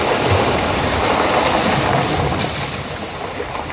Soundscapes > Nature
Waves on Wet Stones
Recording of a shoreline in Maine. Waves breaking and receding over a beach of smooth stones, creating an interesting rattling sound.
Beach, Ocean, Rocks, Shore, Stones, Tide, Waves